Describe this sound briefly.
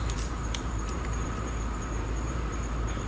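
Insects shrilling as a steady high-pitched drone.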